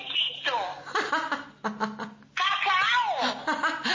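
A woman laughing, mixed with some speech.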